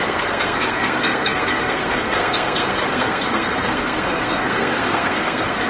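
DC class diesel-electric locomotive running slowly along curved track, with a steady engine and rolling noise. Over the first three seconds or so, a rapid, high-pitched ticking and a thin whine sit on top of it.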